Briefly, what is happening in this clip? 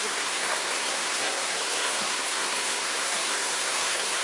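Creek water rushing steadily, an even, unbroken hiss of flowing water.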